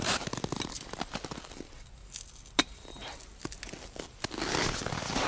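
Aluminium folding camp cot being handled: scattered light clicks and knocks from its metal frame, with one sharper click near the middle, among scratchy rustling noise that grows louder toward the end.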